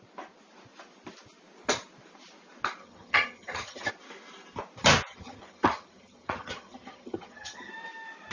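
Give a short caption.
Scissors cutting through a plastic bleach bottle: irregular sharp snips and crackles of the plastic, a handful of them much louder than the rest.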